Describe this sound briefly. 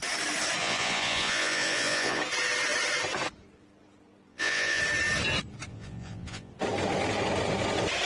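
Steel tube being cut with an angle grinder and arc-welded, heard as a run of short clips of loud hissing, crackling noise that start and stop abruptly.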